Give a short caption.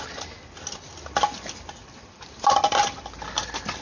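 A puppy pushing and mouthing a hard plastic toy across paving slabs: irregular knocks and clatters.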